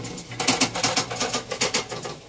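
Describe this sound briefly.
Old treadle sewing machine driven by foot: the cast-iron treadle and the machine's mechanism clicking and rattling in irregular bunches, over a steady low hum.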